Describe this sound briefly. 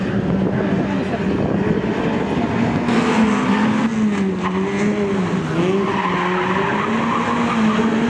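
Peugeot 106 rally car's four-cylinder engine revving up and down repeatedly through gear changes and lifts as it is driven hard.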